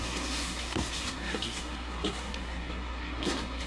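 A cardboard box being handled and opened by hand: a few scattered knocks and rustles of cardboard, the sharpest knock about a second in, over a steady low hum.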